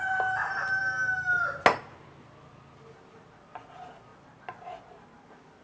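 A rooster crowing once: a single long call held for about two seconds that sags in pitch as it ends. Just after it comes a sharp knock, then a few faint taps of a knife chopping on a wooden board.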